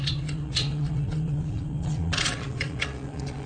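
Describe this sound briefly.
Hand ratchet clicking as the nut on the AC line fitting at the condenser is run down.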